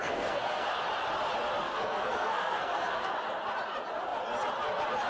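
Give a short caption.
A crowd laughing and talking loudly all at once, a dense, steady din.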